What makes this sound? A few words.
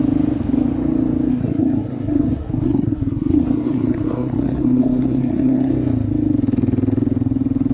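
motorcycle engine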